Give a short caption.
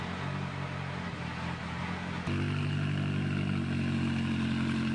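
McLaren 570S twin-turbo V8 being started: a click.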